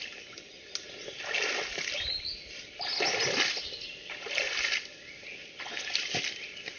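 Rubber boots wading through shallow floodwater and wet grass: a series of irregular splashing, squelching steps about a second apart.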